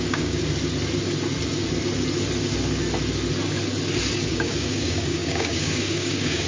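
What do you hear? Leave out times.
Cubes of pork rib frying in hot oil in a pan: a steady sizzle, with frequent small scrapes and taps as a wooden spatula stirs and turns the meat.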